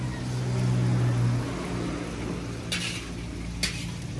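A motor running with a steady low hum, a little louder in the first second and a half, broken by two short hissing bursts about three and four seconds in.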